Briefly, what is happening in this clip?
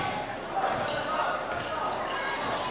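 A basketball being dribbled on a hardwood gym floor during play, amid crowd chatter and shouts in a large gym.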